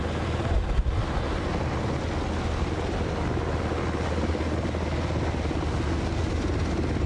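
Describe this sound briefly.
UH-60 Black Hawk helicopter taxiing on the ground, its twin turboshaft engines running and four-blade main rotor turning, giving a steady low rotor beat under turbine noise.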